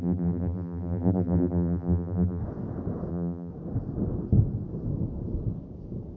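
Thunder rumbling and slowly fading away, with one brief louder crack about four seconds in.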